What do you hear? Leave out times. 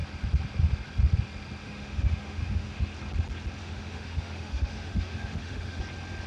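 Wind buffeting the phone's microphone in irregular gusts while riding a motorbike, over the bike's steady running hum.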